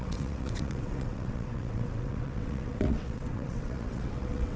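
Steady low background rumble of a shop interior, with one sharp knock about three seconds in.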